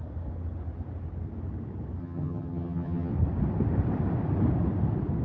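Sea waves washing against shoreline rocks, swelling about halfway through as a wave breaks into foam, then easing off a little.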